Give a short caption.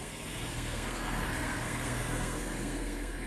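A motor vehicle passing by.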